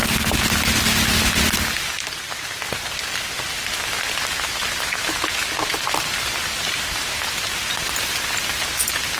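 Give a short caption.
Rain pattering on a Kelty camping tarp, heard close from underneath.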